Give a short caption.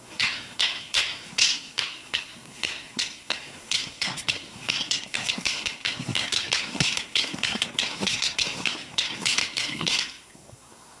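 Two pairs of rattan escrima sticks clacking against each other in a double sinawali partner drill.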